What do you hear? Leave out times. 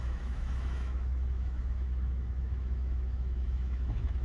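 Car driving, heard from inside the cabin: a steady low rumble of engine and tyres on the road.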